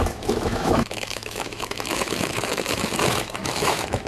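Plastic wrapping around a keyboard crinkling and rustling as it is handled and pulled off, a dense crackle that gets fuller about one and a half seconds in.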